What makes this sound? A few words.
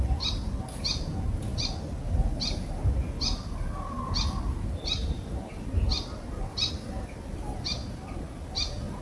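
animal call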